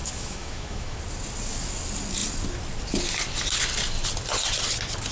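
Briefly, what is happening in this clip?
Stiff Aida cotton cloth and a paper pattern rustling and sliding as they are handled.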